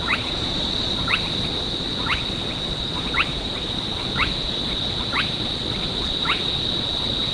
Penijõe River, Matsalu, Estonia. Nightbirds.
On the river with boat. Spotted crakes, Savis warbler, bats.